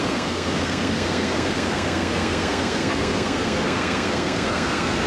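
Steady rush of fast-flowing, churning water.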